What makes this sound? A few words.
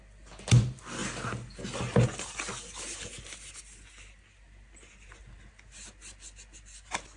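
paper tear strip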